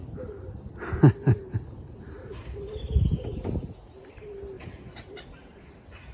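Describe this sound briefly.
Birds calling on a riverbank.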